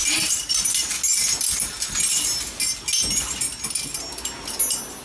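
Small metal pieces jingling and clinking on and off, dying away after about four seconds.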